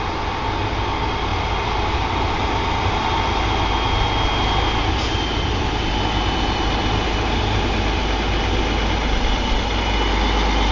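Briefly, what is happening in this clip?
Diesel-electric Stadler Citylink tram-train approaching and drawing past, its engine running with a steady high whine over a low rumble, getting louder as it nears.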